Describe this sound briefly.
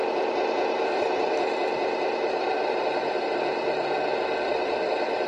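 Simulated diesel truck engine sound from the Tamiya Scania R620 RC truck's MFC-03 sound unit, running steadily through its small speaker.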